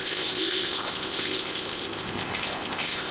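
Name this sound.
frying food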